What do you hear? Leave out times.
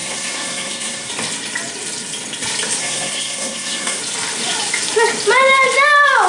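Pieces of raw rabbit frying in hot oil in a stainless steel pot: a steady sizzle with small spattering crackles.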